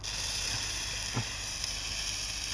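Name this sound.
fuse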